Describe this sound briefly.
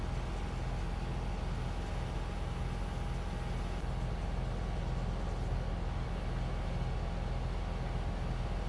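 American Standard heat pump outdoor unit running: a steady compressor hum with the rush of the condenser fan.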